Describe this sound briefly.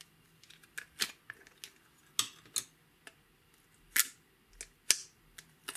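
Slime being worked out of a thin clear plastic container with the fingers and stretched: an irregular run of sharp crackles, clicks and snaps.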